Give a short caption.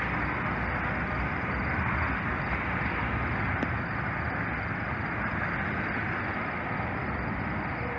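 Steady outdoor rumble of road traffic with distant Amtrak diesel locomotives approaching.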